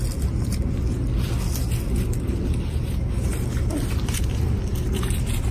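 A Maltipoo and a Toy Pomeranian play-wrestling: scuffling and scattered light pattering and clicks, over a steady low rumble.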